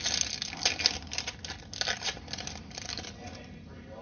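Foil trading card pack wrapper being torn open and crinkled in the hands: a run of quick crackles that dies away near the end.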